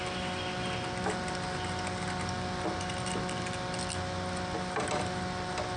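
Hand spline roller pressing screen mesh and rubber spline into the groove of a window screen frame: a few faint squeaks and ticks, the strongest a little after four and a half seconds in, over a steady background hum.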